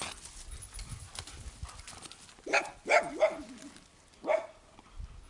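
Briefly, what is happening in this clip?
Two Labrador retrievers tugging at and tearing a dog bed's fabric cover, with scattered rustles and knocks. There are four short play barks.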